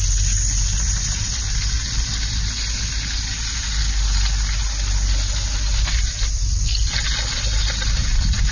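Liquid poured from a small plastic bucket through a plastic funnel into a 1.5-litre plastic water bottle, under a steady high hiss.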